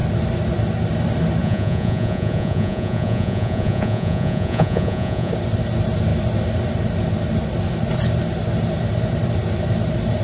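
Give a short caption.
Steady low machine hum with a few faint clicks and taps.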